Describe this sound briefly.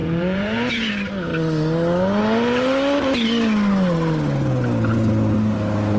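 Honda Civic engines revving and accelerating hard in a series of separate pull-aways. The engine note climbs steeply and drops back several times as the cars change gear.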